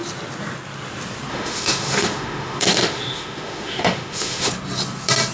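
Sheet of paper handled on a table and a plastic ruler laid across it: a few separate sharp rustles and taps, the loudest about two and a half seconds in.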